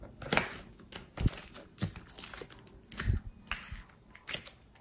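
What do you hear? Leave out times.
Plastic case and slime handled by hand.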